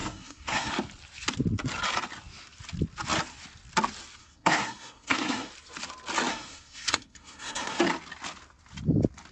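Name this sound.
trowel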